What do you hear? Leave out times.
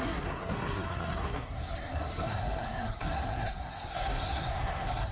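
Brushless motors and propellers of a 5-inch FPV quadcopter (DYS 2207 2600KV motors, 5-inch props) heard from the onboard GoPro: a whine that rises and falls in pitch with the throttle and drops away briefly several times, over heavy wind noise.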